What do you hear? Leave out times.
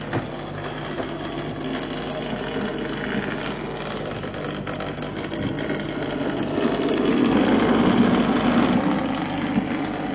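OO gauge model locomotives running: a steady electric-motor whirr with fast clicking of wheels over the rail joints.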